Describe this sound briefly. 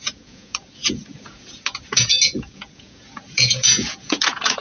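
Metal fork mashing banana in a ceramic bowl: repeated clinks and scrapes of the fork against the bowl.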